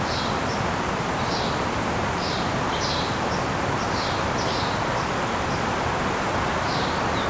Sherwood Forest - Wind in the Trees
On a cloudless clear blue day, wind high in the trees creates a wash of white noise. It's a precursor of change -- by the time the recording is finished the sky is clouded over and threatening to rain.
Major elements:
* Nothing happens. And yet...
Washington, United States of America, June 2002